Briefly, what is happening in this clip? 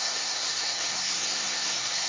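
Cordless drill running under load, its bit boring out a rivet in a Saiga rifle receiver: a steady, loud whine with a grinding edge.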